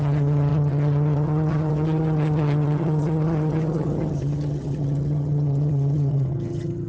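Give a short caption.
A 4WD Honda Civic's four-cylinder engine running at high revs while driven on a snowy ice track.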